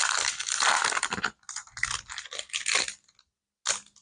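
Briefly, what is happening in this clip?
Foil Disney Lorcana booster pack wrapper crinkling as it is torn open.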